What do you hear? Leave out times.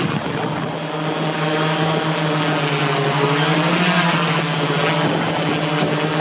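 Align M480L multicopter's electric motors and propellers whirring steadily, the pitch briefly shifting up and down several times as the motors change speed.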